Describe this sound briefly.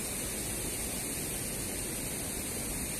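Steady rushing of a shallow river flowing over stones, an even noise without breaks.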